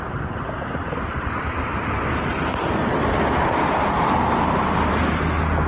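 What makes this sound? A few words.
locomotive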